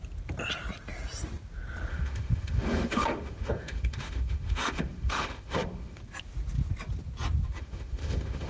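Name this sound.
radius arm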